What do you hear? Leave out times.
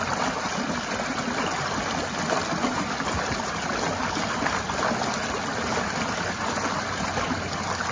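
Small shallow stream spilling over a low step into a pebbly pool, making a steady rush of running water.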